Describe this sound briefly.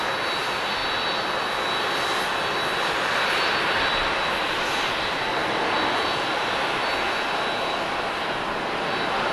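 Japan Airlines Airbus A350-900's Rolls-Royce Trent XWB turbofans during takeoff roll and climb-out: a steady jet roar with a thin high whine over it, swelling a little now and then.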